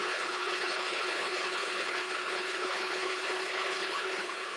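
Ninja Precision Processor's auto-spiralizer running loudly and steadily, its motor driving the fettuccine blade disc through a peeled potato. The motor noise holds one steady tone and fades out near the end as the unit winds down.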